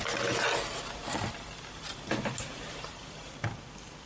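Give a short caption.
Hands handling a computer motherboard and its CPU cooler.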